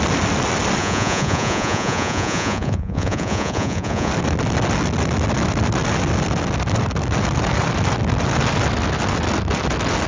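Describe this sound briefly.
Wind rushing and buffeting on a phone microphone held out of a moving car's window, mixed with road and tyre noise at highway speed.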